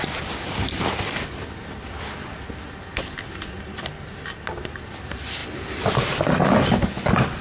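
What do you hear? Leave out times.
Handling noise from plastic moon lamps being touched and moved on their wooden stand and the floor: scattered taps and knocks.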